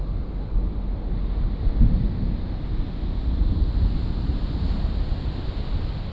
烏石鼻海堤, Changbin Township, Taitung County - Thunder and Waves
Thunder, Waves, Traffic Sound